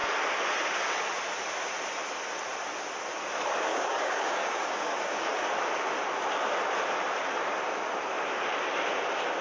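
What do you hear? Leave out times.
Ocean surf breaking on a sandy beach and washing up the shore, the rush swelling and falling away wave by wave.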